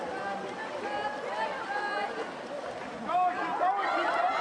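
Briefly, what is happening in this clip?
Many voices shouting and cheering over one another.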